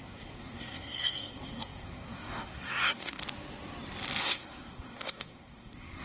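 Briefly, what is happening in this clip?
Metal spoon scraping and scooping dry chocolate puffed-rice cereal in a ceramic bowl, the grains rustling, played backwards. Faint scattered scrapes and rustles.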